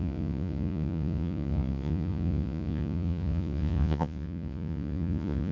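Steady low rumble of an airliner heard from inside the cabin as it rolls along the ground after landing, with a single sharp knock about three and a half seconds in.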